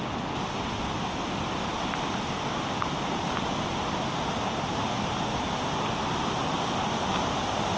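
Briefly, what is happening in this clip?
River rapids rushing over rocks.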